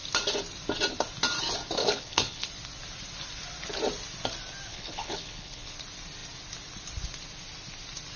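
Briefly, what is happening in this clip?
Chopped shallots and garlic sizzling in hot oil in a metal wok while a metal spatula scrapes and knocks against the pan, being fried until browned and fragrant.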